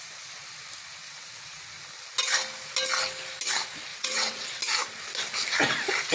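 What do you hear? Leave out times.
Mashed eggplant frying in a metal kadhai with a steady sizzle.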